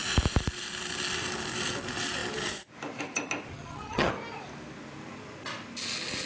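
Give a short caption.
Electric arc welding on a truck's front wheel spindle.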